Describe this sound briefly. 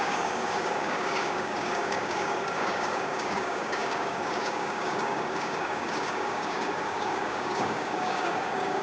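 Eye-drop bottle filling and capping machine running: a steady mechanical clatter with rapid, irregular clicking of small plastic bottles and parts moving through the feeder bowl, rotary indexing table and chute, over a steady hum.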